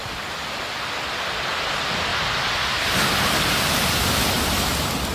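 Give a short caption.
Rough surf breaking and washing onto the shore.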